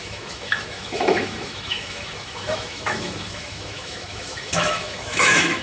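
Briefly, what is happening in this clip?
A few scattered sharp knocks and clatters of kitchenware, a cleaver and dishes on a wooden chopping block, over low steady background noise.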